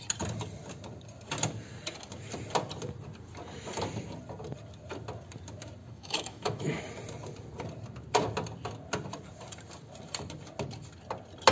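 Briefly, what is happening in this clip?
Irregular clicks, taps and knocks of plastic and metal parts being handled and fitted as a small drive motor is remounted in a Ricoh MP 5002 copier.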